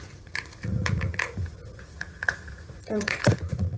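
Light plastic clicks and rattles as the pieces of a doll stand are handled and fitted together, with one sharp plastic click near the end.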